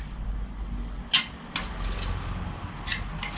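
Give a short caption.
Scattered small metal clicks and clinks of a hand tool working at a bicycle's rear-light mounting rail, which is badly rusted. A low steady hum runs underneath.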